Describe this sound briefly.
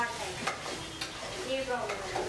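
Metal spatula stirring and scraping food in a steel kadai over a gas flame, with frying sizzle underneath.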